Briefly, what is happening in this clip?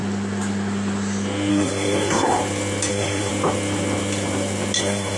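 Samsung WF80F5E0W4W front-loading washing machine washing a wet load.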